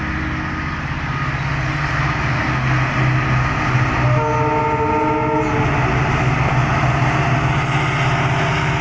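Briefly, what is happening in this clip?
Diesel locomotive hauling a freight train approaching, its engine drone growing steadily louder.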